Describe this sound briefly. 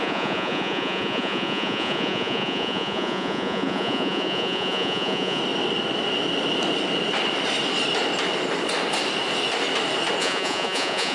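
R160 subway train running past at speed.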